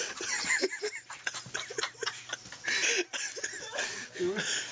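People stifling laughter: breathy snickers and giggles in short, broken bursts.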